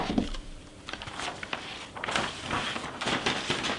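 Handling noises: a knock as the heat press is set aside, then irregular rustling and crinkling as a Teflon sheet and a plastic iron-on vinyl carrier sheet are peeled off the fabric.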